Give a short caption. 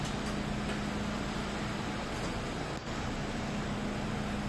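Steady hum and rushing air of an MTR M-Train's onboard equipment while the train stands still.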